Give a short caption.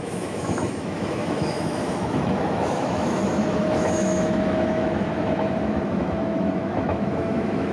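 A JR Central electric commuter train running through the level crossing.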